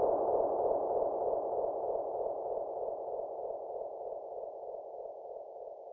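A sustained ringing tone, wavering in a steady pulse, fading slowly away.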